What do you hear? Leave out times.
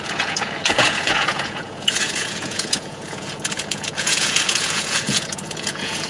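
Eating sounds from a paper-wrapped burger: crinkling of the wrapper and crunchy chewing.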